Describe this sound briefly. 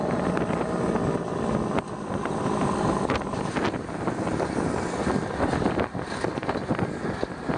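Peterbilt 377 tractor-trailer's diesel engine running under load close alongside, heard from a moving car over wind buffeting and road noise.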